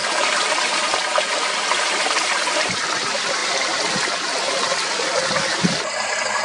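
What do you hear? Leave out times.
Shallow mountain stream at low flow, trickling and babbling steadily over rocks.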